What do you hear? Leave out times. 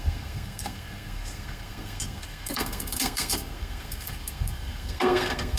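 Bicycle chain being fitted back onto the chainring by hand: scattered light metallic clicks and clinks.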